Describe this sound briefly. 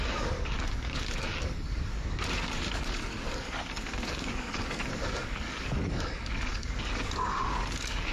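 Mountain bike rolling fast down a dirt and gravel trail, heard from a handlebar-mounted camera: a steady low wind rumble on the microphone over tyre noise, with frequent clicks and rattles from the bike.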